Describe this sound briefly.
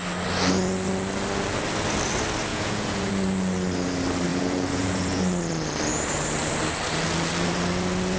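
Phoenix 2000 RC glider's electric motor and propeller running under power.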